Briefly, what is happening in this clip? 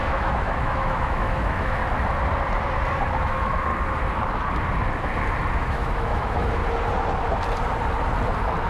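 Wind rushing over a helmet-mounted action camera's microphone while riding a road bike, with steady road and traffic noise beneath.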